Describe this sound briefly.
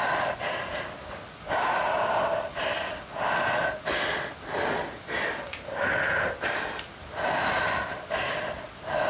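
A woman breathing hard through the mouth from exercise exertion.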